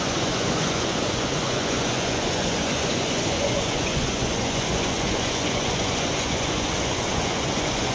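Steady rush of river water churning against and between shoreline rocks, an even hiss with no breaks.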